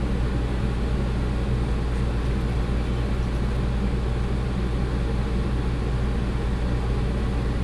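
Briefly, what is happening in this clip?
Steady low machine hum with an even rushing, airy noise that holds unchanged throughout.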